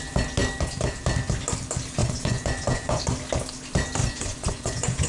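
Pampered Chef Mix 'N Chop being worked through ground turkey meatloaf mixture in a bowl: a fast, irregular run of short knocks and stirring sounds as the tool hits the bowl.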